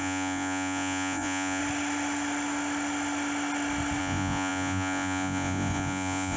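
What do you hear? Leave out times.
Electric heat gun running steadily.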